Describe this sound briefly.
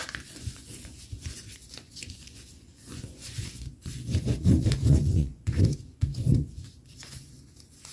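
Paper rustling and crinkling as it is creased and folded by hand, with brief crisp ticks of the folds.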